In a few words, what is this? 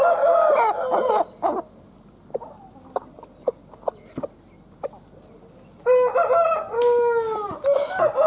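rooster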